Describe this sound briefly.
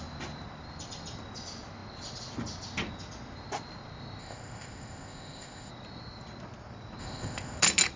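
A few light clicks.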